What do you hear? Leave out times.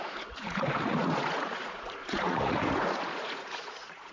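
Paddle strokes from a stand-up paddleboard.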